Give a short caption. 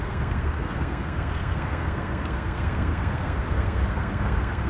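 Steady low rumble of a motor vehicle, with no clear engine note or changes.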